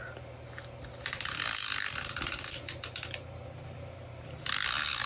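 Adhesive tape runner rolled across paper twice, with a ratcheting sound: a longer stroke about a second in that ends in a quick run of clicks, then a shorter stroke near the end.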